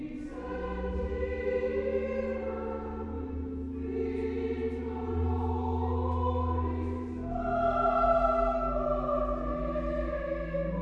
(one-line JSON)
{"title": "St.Nikolai, Altstadt Spandau, Berlin, Deutschland - choir concert", "date": "2016-03-06 18:15:00", "description": "public choir concert at St.Nikolai church, Berlin Spandau\n(Sony PCM D50, Primo EM172)", "latitude": "52.54", "longitude": "13.21", "altitude": "36", "timezone": "Europe/Berlin"}